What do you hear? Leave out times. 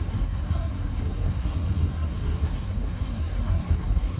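Steady low rumble of a car's engine and tyre noise, heard from inside the cabin while driving along a street.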